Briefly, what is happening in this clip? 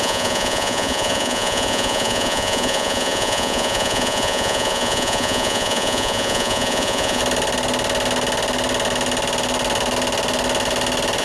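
Steady hum and hiss with several constant tones, unchanging throughout, with no separate events.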